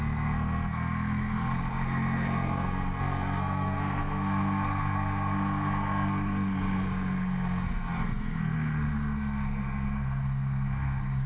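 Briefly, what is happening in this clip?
Ducati SportClassic Sport 1000's air-cooled 992 cc L-twin engine pulling uphill, heard close up from the rider's position. Its revs rise and fall repeatedly as the throttle is opened and closed.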